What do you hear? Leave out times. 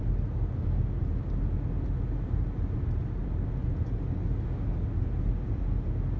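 Steady low rumble of road and engine noise heard inside a car's cabin while it cruises down a paved road.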